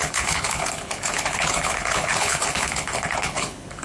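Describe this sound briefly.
Fast typing on an SGI Granite mechanical keyboard with linearized orange Alps switches and thick PBT keycaps: a dense run of key clacks in bursts with short pauses between them.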